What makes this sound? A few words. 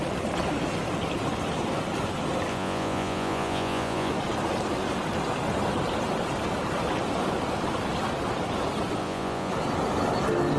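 river rapids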